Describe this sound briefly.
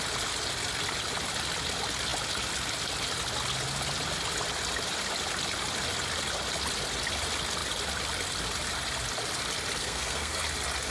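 Small waterfall of thin streams falling from a stone wall and splashing steadily into a pond.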